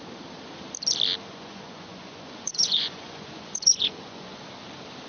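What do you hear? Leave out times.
Black-capped chickadee giving its scolding call at another chickadee.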